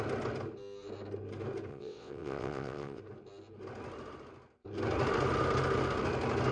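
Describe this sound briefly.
Overlocker (serger) stitching a seam in jersey fabric, running in several bursts with brief pauses between them.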